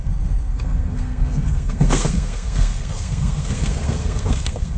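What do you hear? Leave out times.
Gogoro electric scooter ridden over a bumpy dirt trail: a low rumble from the ride shaking the camera.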